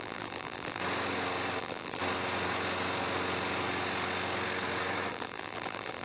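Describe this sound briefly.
Toro Recycler walk-behind lawn mower's small engine running steadily, fully hot after about twenty minutes of running.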